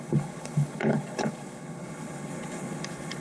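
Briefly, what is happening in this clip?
Small hardware being handled by hand while fitting a fish finder mount.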